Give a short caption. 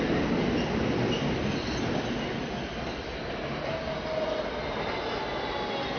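New York City subway trains: one runs through on the express track, its wheels and cars rumbling loudly with sharp clicks over the rail joints.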